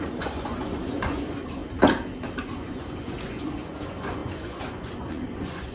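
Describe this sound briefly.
Wet mouth sounds of a person eating with his hands: chewing, lip-smacking and sucking on fingers. Scattered sharp clicks and smacks rise above a low, steady background.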